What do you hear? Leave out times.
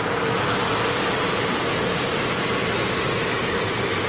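Automatic car wash spraying water and foam onto the car's roof and windows, heard from inside the cabin as a loud, steady rushing hiss.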